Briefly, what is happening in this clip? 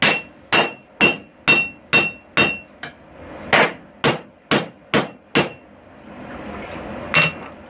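Blacksmith's hand hammer striking red-hot steel on an anvil to knock off forge scale.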